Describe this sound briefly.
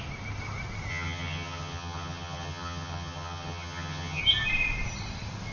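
Wood thrush singing two short phrases of clear, flute-like notes.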